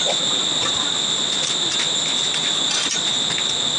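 Short sharp clicks and knocks of metal parts and tools being handled, the loudest about three seconds in, over a steady high-pitched drone.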